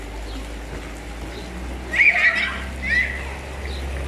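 Short, high-pitched shrieks of voices at play, one burst about two seconds in and a shorter one about a second later, over a low steady hum.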